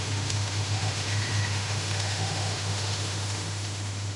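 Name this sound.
food sizzling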